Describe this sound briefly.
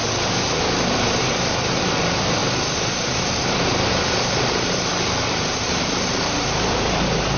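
Eurocopter EC135 twin-turbine rescue helicopter running on the ground and powering up for take-off: a steady high turbine whine that slowly rises in pitch over the rush of the main rotor.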